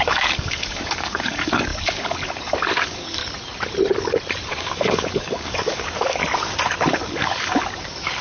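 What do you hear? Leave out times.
Hands splashing and groping in shallow muddy water, making irregular slaps, sloshes and squelches as mud and water are scooped. A faint steady high whine runs underneath.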